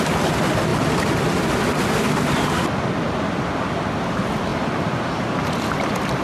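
Stream water rushing over rocks. About two and a half seconds in, it cuts abruptly to a softer, duller stream flow with a few faint ticks.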